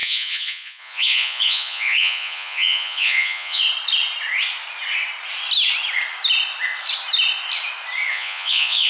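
Birds chirping: many short, overlapping chirps and gliding whistles over a steady background hiss, with a brief dip about half a second in.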